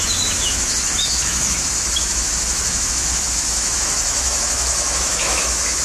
Parabiago MI, Italia - Oasi di pace e di bellezza
All'oasi di pace e di bellezza